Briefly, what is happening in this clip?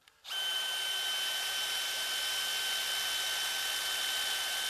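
A few faint clicks.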